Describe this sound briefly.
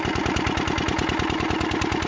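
Single-cylinder diesel engine of an irrigation water-pump set running steadily with a rapid, even chugging beat, with water gushing out of the pump's outlet pipe.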